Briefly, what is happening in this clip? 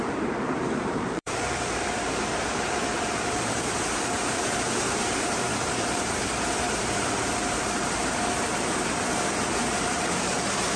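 Tunnel car wash equipment running: a steady hiss of water jets spraying onto a car over the drone of pumps and motors, with a faint steady hum.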